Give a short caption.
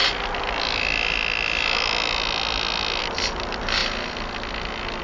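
A few irregular footsteps crunching in snow over a steady rushing noise.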